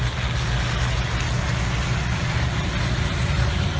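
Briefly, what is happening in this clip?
A pickup truck driving past on a snow-covered road.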